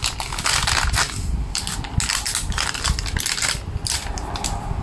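Parchment paper crinkling and rustling in quick irregular crackles as it is peeled open from the sides of a baked loaf cake.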